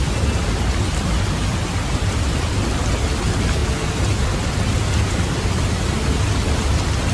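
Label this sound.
rain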